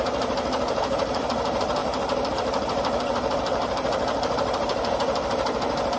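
Kubota RT140 single-cylinder diesel engine on a two-wheel walking tractor, running steadily with a fast, even knocking beat.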